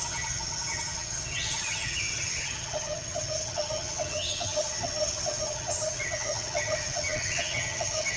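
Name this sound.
birds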